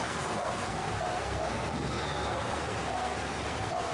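Steady rush of falling water, a waterfall or water pouring into a pool, with a brief high whistle about two seconds in.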